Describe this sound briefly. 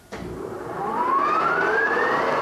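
Whacheon WL-520 gap bed engine lathe, with its 10 hp main motor, starting up in high gear. A click.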